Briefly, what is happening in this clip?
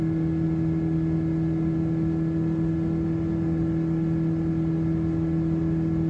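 Steady drone of a light high-wing airplane's engine and propeller in level cruise, heard inside the cabin: an even hum holding two strong unchanging tones.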